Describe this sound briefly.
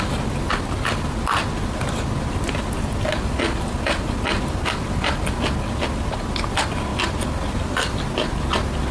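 Close-miked eating sounds: crisp crunching bites and chewing of raw lalapan greens and fried chicken with rice, eaten by hand, in a run of sharp crunches.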